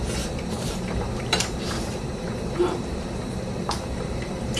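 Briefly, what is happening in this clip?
A person chewing a mouthful of braised chicken: soft, wet mouth sounds with scattered light clicks, over a steady low hum.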